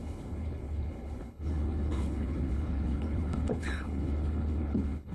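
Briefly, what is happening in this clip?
Steady low rumble of workshop machinery, with light metal clicks and knocks as Caterpillar 3406C connecting-rod caps and bolts are handled.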